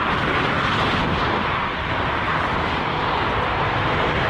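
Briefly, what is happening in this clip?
Boeing 777 twin jet engines running loud and steady as the airliner passes.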